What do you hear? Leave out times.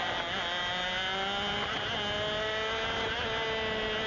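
IAME X30 125cc two-stroke kart engine at racing speed, heard from on board: its pitch climbs steadily through each straight.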